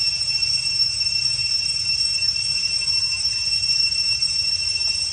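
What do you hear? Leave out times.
Steady high-pitched drone of two even tones, typical of insects such as cicadas, over a low rumble.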